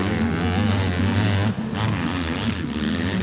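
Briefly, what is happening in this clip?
Motocross bike engines revving up and down as riders work the throttle and shift gears around the track.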